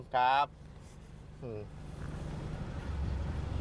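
Isuzu vehicle's engine heard from inside the cabin, idling and then picking up as the vehicle pulls away, growing steadily louder over the last two seconds.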